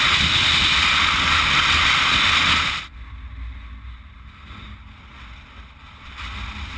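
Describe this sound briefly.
Loud, steady wind rush on a helmet-mounted camera's microphone over a motorcycle running at road speed in strong wind.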